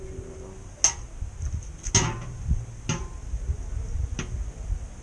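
A handful of short, sharp metal clicks and clinks spread over several seconds as cooking utensils knock against a barbecue grill and tray while a whole fish is being turned and tended. A faint steady high-pitched hum runs underneath.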